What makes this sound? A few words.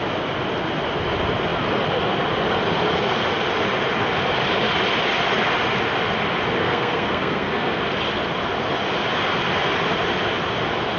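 sea waves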